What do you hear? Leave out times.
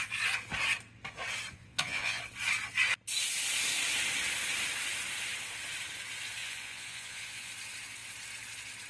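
Metal spoon stirring crawfish and vegetables in an aluminum pot, clinking and scraping.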